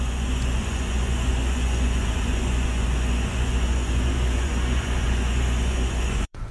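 Steady hiss over a strong low hum. It cuts out abruptly near the end and gives way to a fainter hiss.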